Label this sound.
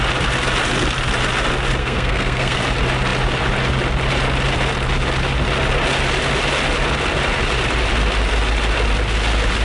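rain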